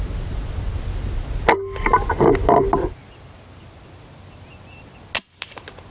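Silenced .22 BSA Superten pre-charged air rifle firing once about one and a half seconds in, a single sharp crack, followed by a second or so of knocks and rattles. Before the shot, a steady low wind rumble on the microphone; one faint click comes near the end.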